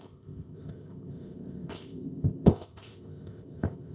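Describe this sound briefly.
Rifle shots from a 5.56 AR-type rifle with a 12.5-inch chrome-lined barrel, fired slowly as a group from a bench and sped up to triple speed.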